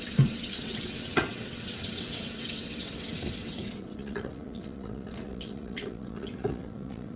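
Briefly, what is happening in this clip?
Kitchen tap water running onto a salmon fillet in a metal colander in a stainless steel sink as the fish is rinsed.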